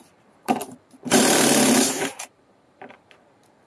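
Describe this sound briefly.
Power drill driving a 2.5-inch screw into softwood.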